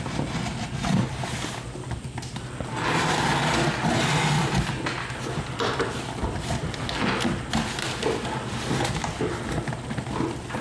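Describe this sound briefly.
Packing tape being picked at and peeled off a cardboard shipping box.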